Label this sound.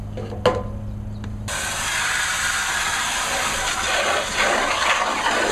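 garden hose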